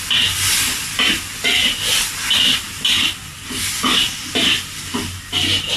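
Spatula scraping and stirring food around a wok, a dozen or so irregular strokes, over a steady sizzle of chicken and potato frying.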